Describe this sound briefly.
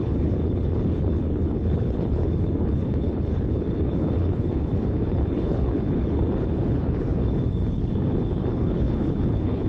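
Loud, steady rush of wind over a wing-mounted camera's microphone on an electric ultralight plane in cruise flight. A thin, steady high whine runs through it and wavers slightly.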